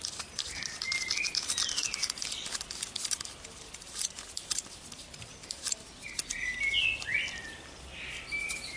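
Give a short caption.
Small birds chirping in short bursts in the background, with scattered sharp clicks and taps as a Shakespeare Agility FD spinning reel is handled, its handle fitted and turned.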